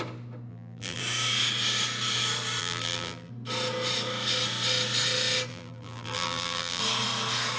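The DoAll bandsaw's built-in grinding wheel grinding down a freshly welded bandsaw blade joint to take off the weld slag, in three grinding passes, the last one shorter, over a steady motor hum.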